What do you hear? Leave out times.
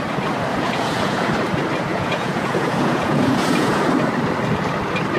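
Steady rushing wind and rolling noise of a ride in an open horse-drawn carriage, with a few faint irregular clicks.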